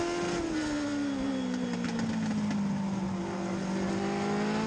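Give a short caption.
Race car engine heard from inside the cockpit, running hard around an oval.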